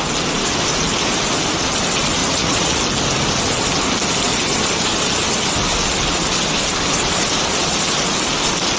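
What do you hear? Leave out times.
Heavy rain falling steadily on a tin roof.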